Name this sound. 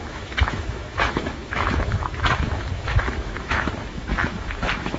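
footsteps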